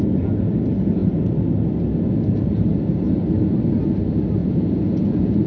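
Steady low roar of an airliner's engines and rushing air, heard from inside the passenger cabin as it climbs after takeoff.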